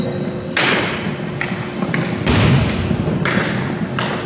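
Volleyballs being hit and bouncing on a hardwood gym floor: about five sharp, irregular thumps, each ringing on in the hall's echo, the heaviest about halfway through.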